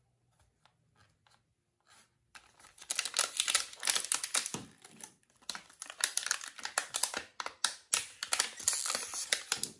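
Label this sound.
plastic bag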